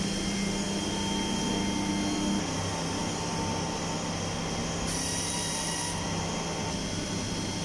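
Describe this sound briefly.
CNC turning-milling machines running, a steady hum with a high hiss of coolant spraying inside the enclosure and a thin steady whine.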